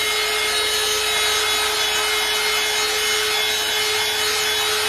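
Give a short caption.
Small corded handheld electric tool running steadily against a painted wooden surface, an even motor whine with a rubbing hiss over it and no pauses.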